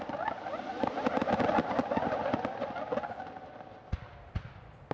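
Daylight fireworks: a barrage of shells bursting with many overlapping whistling effects and sharp cracks. The whistling fades out about three seconds in, leaving a few separate loud bangs about half a second apart.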